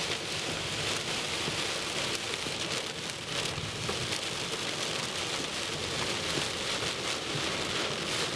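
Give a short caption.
Heavy rain and hail drumming steadily on a car's roof and windshield, heard from inside the cabin as a dense, unbroken patter of impacts.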